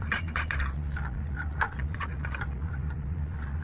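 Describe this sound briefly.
Wind rumbling on the microphone, with scattered light clicks and clinks.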